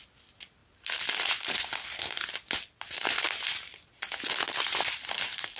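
Clear plastic sachets of round diamond-painting drills crinkling as fingers squeeze and move them, the drills shifting inside. It comes in several short bursts of crackle with brief silent gaps.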